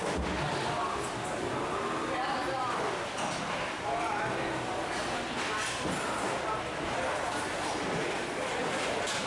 三重果菜市場, New Taipei City, Taiwan - Removal packing
Fruits and vegetables wholesale market, Removal packing
Sony Hi-MD MZ-RH1 +Sony ECM-MS907